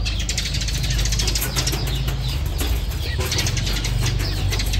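Chickens pecking grain from a metal feed trough: a dense patter of quick clicks and taps, over a low steady hum.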